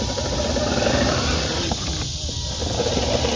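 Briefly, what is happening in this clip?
Steady high buzz of a night insect chorus, with a softer, uneven mechanical whirring underneath.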